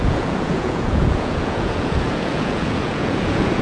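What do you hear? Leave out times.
Rough-sea surf breaking and washing over shoreline rocks below a sea wall, with gusty wind buffeting the microphone.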